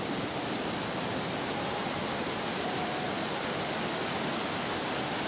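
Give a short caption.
Steady rush of a fast-flowing mountain river or stream, an even, unbroken wash of water noise.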